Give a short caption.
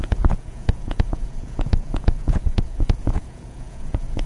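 Stylus writing on a tablet, picked up close by the microphone: a rapid, irregular run of taps and clicks with low thuds, and short pauses between words.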